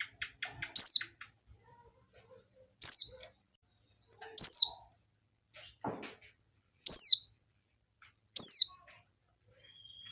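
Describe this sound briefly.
Female white-eye (pleci) calling.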